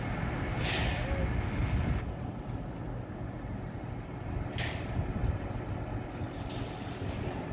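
Zoomlion truck crane's diesel engine running steadily under load during a heavy lift, with three short hisses: about a second in, around four and a half seconds in, and again a couple of seconds later.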